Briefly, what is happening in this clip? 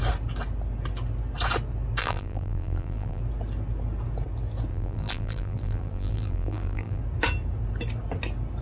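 Close-up chewing of ramen noodles, with scattered small mouth and cutlery clicks.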